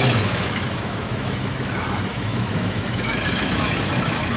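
Ford Mustangs' engines running as the cars roll slowly past in a line, a steady low engine hum that is loudest right at the start.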